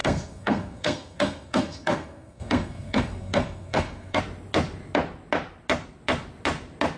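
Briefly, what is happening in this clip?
Hammer driving nails into wooden wall planks.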